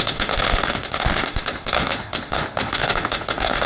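A string of ordinary firecrackers going off in rapid, irregular cracks, stopping shortly before the end.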